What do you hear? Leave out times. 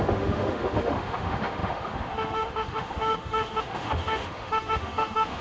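Motorcycle riding in city traffic: a Yamaha FZS V3's single-cylinder engine and wind noise.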